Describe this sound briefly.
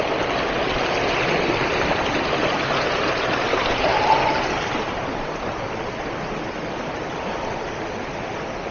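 Rocky moorland stream flowing over stones.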